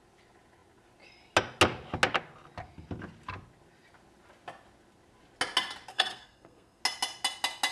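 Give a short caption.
Kitchenware clinking and clattering: a few scattered knocks of dishes and utensils.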